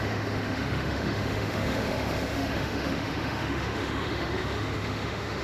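Fire engine idling steadily at close range, with people talking over it.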